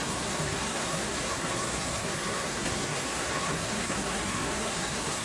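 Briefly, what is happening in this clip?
Steady machine noise with a constant high whine.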